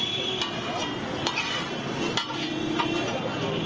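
Metal spatula scraping across a large flat street-food griddle, with a scraping hiss broken by several sharp knocks of the blade on the metal.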